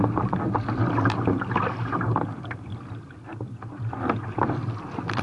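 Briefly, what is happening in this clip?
Water splashing and sloshing around a kayak being paddled through waves, a continuous busy noise full of small slaps, with a couple of sharper knocks along the way.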